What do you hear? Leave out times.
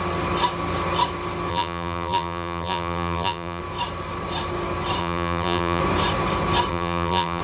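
Hand hacksaw cutting through a thin metal rod held in a lathe chuck.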